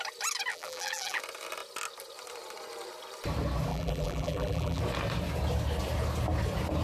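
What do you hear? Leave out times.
Plastic clicks and knocks from handling the opened control-panel housing of a Sanyo top-loading washing machine.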